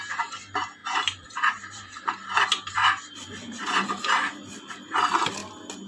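Pastry brush scrubbing oil over the inside of a metal cake tin in quick repeated strokes, about two or three a second, brushing against the metal.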